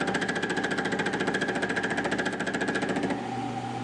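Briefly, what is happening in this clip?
Milling machine running a boring head as a fly cutter, taking an interrupted cut into a steel drill-rod cam blank.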